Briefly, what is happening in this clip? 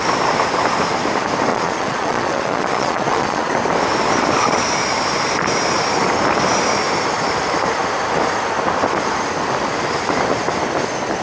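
A vehicle driving along, with road noise and wind rushing over the microphone, scattered light clicks, and a faint high whine that comes and goes.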